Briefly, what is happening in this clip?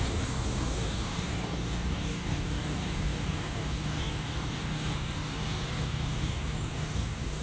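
Freightliner Cascadia semi truck's diesel engine running steadily under load with road noise, heard from inside the cab as it climbs a curving ramp.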